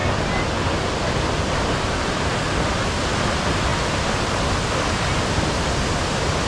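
Pulhapanzak waterfall, a large waterfall, giving off a steady, even rush of falling water.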